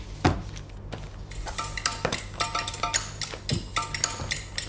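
Irregular clinks and taps of small hard objects being handled, a few each second and thicker in the second half, some with a brief ringing tone, over a low steady hum.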